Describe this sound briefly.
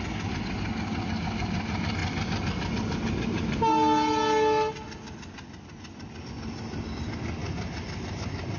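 Twin WDM-3A diesel locomotives hauling an express train, their engine rumble building as they approach.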